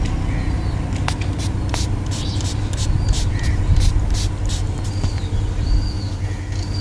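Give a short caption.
Birds chirping in short calls over a steady low rumble, with scattered sharp clicks throughout.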